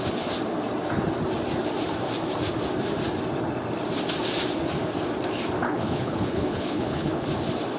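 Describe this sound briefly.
Tinsel wand toy being swished and batted by a kitten: crackly rustling and light clicks over a steady low rumbling noise.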